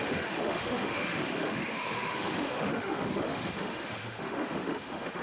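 John Deere T670i Hillmaster combine harvester running at working load while cutting oilseed rape: a steady engine and threshing-machinery noise with a broad rushing hiss.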